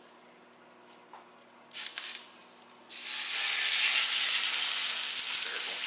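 Ground bison sizzling in a hot cast-iron skillet: a short sizzle about two seconds in as the block touches the pan, then loud, steady sizzling from about three seconds in as it is pressed down to sear.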